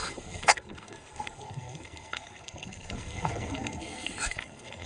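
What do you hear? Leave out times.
Underwater bubbling from divers' scuba regulators.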